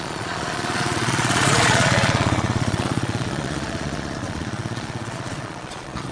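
A motor vehicle engine passing by off-screen, with a fast even pulsing in its low note. It grows louder to a peak about two seconds in, then fades away.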